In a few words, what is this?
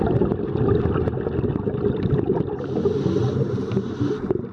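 underwater bubbles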